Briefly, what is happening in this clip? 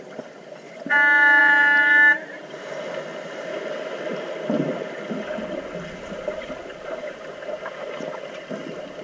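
Underwater referee horn in a pool, heard underwater.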